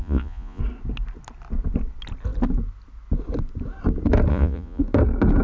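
Water sloshing, gurgling and knocking around an underwater camera as it is hauled up from the seabed, with irregular thumps that start about half a second in and turn into dense splashing near the end as it breaks the surface.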